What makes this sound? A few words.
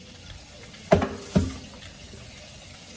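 baking tray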